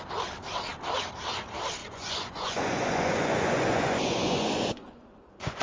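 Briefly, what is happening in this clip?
Alloy car wheel being scrubbed with a wheel brush: quick, rhythmic rubbing strokes over the wet, foamy rim.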